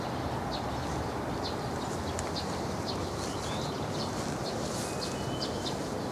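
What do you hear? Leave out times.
Small birds chirping in short, high notes that come again and again, over a steady low rumble of background noise.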